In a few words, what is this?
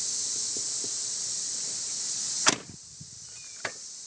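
car door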